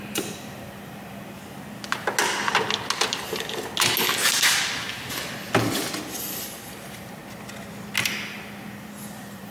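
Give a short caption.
Small plastic clicks and rattles of fuses and fuse-box parts being handled in a car's engine-bay fuse box.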